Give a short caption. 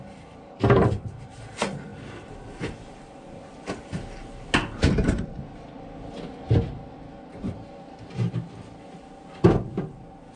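Irregular knocks, bumps and scrapes of wood and metal being handled close by.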